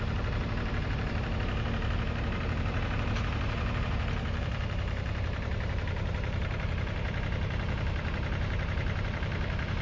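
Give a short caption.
Massey Ferguson 1010 compact tractor's 0.9-litre three-cylinder diesel engine running steadily under load while pulling a single-furrow plough through the soil.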